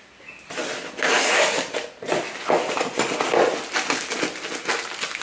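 Rustling and crinkling of a small clear plastic bag being handled, with irregular clicks and scrapes, starting about half a second in.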